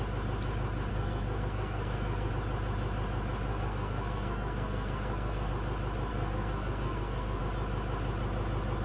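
Ford 6.0 Power Stroke V8 turbodiesel in a 2006 F-250 idling steadily after a restart, while its injection control pressure is being built up.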